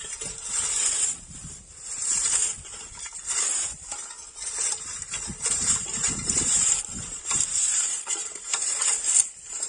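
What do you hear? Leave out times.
Hand-pushed wheel weeder with a bicycle wheel and a flat steel sweep blade worked through tilled, cloddy soil.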